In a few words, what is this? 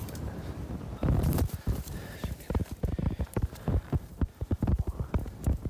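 footsteps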